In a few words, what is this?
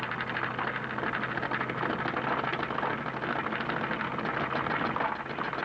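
boat engine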